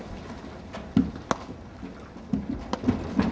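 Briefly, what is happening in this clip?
Platform tennis rally.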